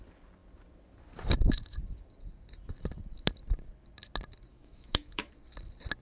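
A series of clicks, knocks and light rattles, as of small hard objects being handled. The loudest comes as a short cluster about a second in, followed by a dozen or so sharper single clicks over the next few seconds.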